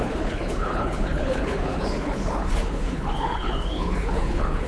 Berlin, Kreuzberg, former Berlin Wall area, poeple passing-by under bridge, 25y of German Unity celebrations.
(Sony PCM D50, DPA4060)